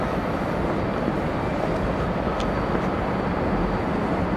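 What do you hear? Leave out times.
Steady hum of city traffic: a constant wash of noise with no single vehicle or event standing out.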